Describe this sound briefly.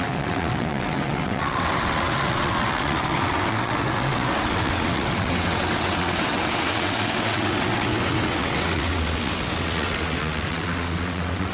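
Road traffic at a street intersection: motor vehicles running and driving past in a steady mix of engine hum and tyre noise.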